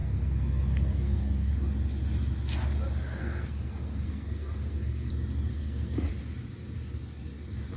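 A low steady outdoor rumble that fades away over the last couple of seconds, with a faint brief rustle or two.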